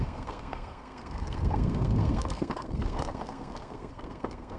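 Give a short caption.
Mountain bike ridden fast down a dirt trail, heard from a camera on the rider: wind buffets the microphone in surges over tyre noise on the dirt, with many small rattles and clicks from the bike.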